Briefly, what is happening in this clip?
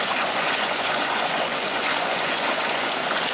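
Thermal spring water running and splashing, steady throughout.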